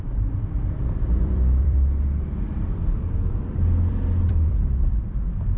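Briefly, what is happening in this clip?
A car's engine and tyres heard from inside the cabin while driving: a steady low rumble.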